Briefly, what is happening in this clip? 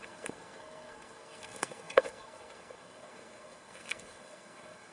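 Masking tape being pulled off the roll and pressed around a climbing shoe: crackling, ripping clicks of the tape peeling away, mixed with handling rustle. After a quiet stretch with a few soft clicks.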